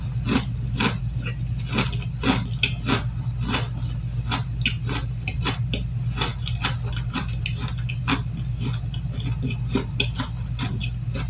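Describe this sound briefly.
A person chewing a cookie close to the microphone.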